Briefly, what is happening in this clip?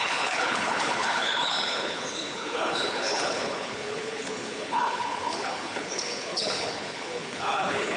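Dodgeball play echoing in a large sports hall: rubber balls bouncing and smacking on the wooden floor, with players calling out.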